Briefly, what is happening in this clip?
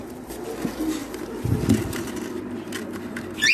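Rustling, scraping and irregular knocks in a pigeon's nest box of wood shavings, close to a brooding pigeon.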